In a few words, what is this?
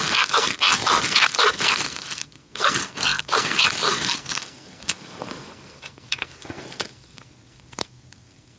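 ferro rod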